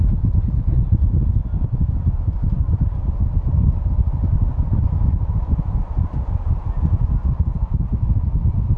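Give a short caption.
Cabin noise of a city bus driving: a steady low rumble of engine and tyres on the road, with a faint whine that swells and fades a couple of times.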